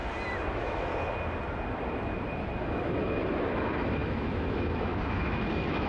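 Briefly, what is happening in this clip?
Airbus A330 jet airliner climbing out after takeoff and passing overhead.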